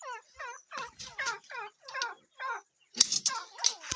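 Grey francolins (teetar) calling: a quick series of short, falling chirps, about four a second. About three seconds in comes a rustle and clatter as the wire-mesh pen is handled.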